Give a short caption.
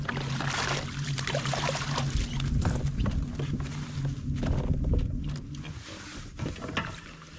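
Kayak on the water: water sloshing and knocks against the hull.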